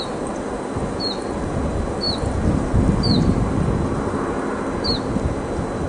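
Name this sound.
wind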